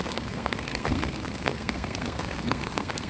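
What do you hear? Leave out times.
Steady rain falling on a wet city street, with a dense patter of close raindrop taps.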